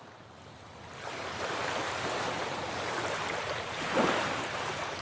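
Rushing water fading in, with a brief swell about four seconds in.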